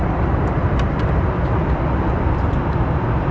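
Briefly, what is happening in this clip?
Steady cabin noise of a Boeing 737 MAX 8 in flight, the rumble of engines and airflow, with a few faint clicks from the tray table being unfolded.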